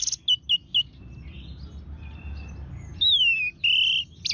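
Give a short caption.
Orange-headed thrush singing.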